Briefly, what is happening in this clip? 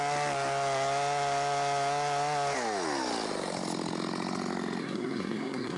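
Two-stroke chainsaw cutting through a tree stump. It runs loud at high revs in two long spells, the pitch falling away after each.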